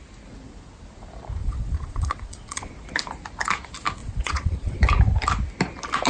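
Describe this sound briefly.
A greyhound chewing and crunching a treat.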